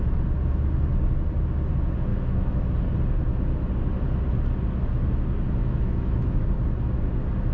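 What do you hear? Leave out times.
Car driving at a steady speed.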